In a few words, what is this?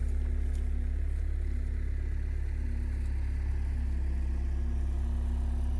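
skid steer loader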